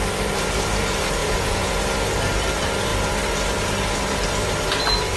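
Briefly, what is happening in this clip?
A salmon steak and green beans sizzling in a frying pan over the steady hum of a portable induction cooktop's cooling fan.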